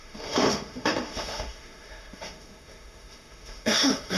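Things being moved about and set down: a burst of clattering knocks and scrapes about half a second in, and another near the end with a short falling squeak.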